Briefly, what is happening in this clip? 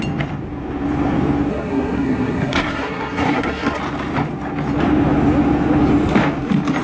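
JCB backhoe loader's diesel engine running steadily while its bucket crushes car-audio speakers and their boxes, with sharp cracking and splintering breaks.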